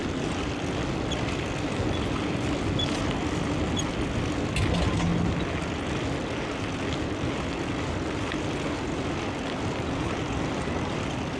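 Steady rumble of wind and tyre noise from a moving bicycle, with a quick cluster of sharp clicks about four and a half seconds in.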